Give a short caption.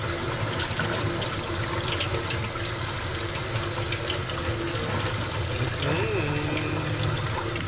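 Kitchen faucet running a steady stream into a stainless steel sink, the water splashing over a wet cotton shirt being rinsed and worked by gloved hands. One short, sharp click late on.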